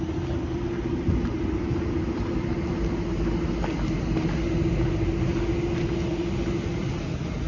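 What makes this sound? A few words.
traffic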